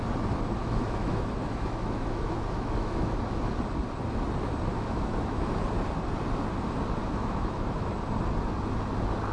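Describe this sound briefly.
Yamaha Fazer 250 single-cylinder engine running steadily at highway cruising speed, under a loud, unbroken rush of wind and road noise on the rider's camera microphone.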